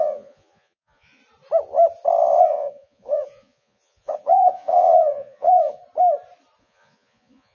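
Spotted dove (tekukur) cooing: three phrases of several rising-and-falling hooted coos each, separated by short pauses.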